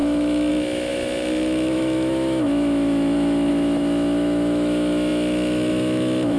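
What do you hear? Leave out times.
Ducati V-twin motorcycle engine running hard around a track lap.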